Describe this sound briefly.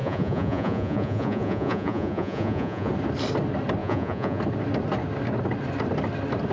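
Zierer Force Two steel roller coaster train running, heard from on board: a steady rumble and clatter of its wheels on the track, with wind buffeting the microphone.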